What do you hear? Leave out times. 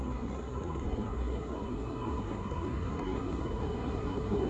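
Train running at a railway station.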